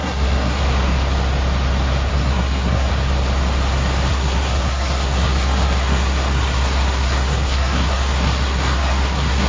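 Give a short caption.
Grain truck engine running steadily, a loud, even low drone.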